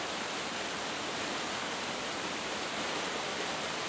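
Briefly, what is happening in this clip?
Small waterfall spilling in thin sheets over a rock ledge and splashing onto the boulders below: a steady, even rush of falling water.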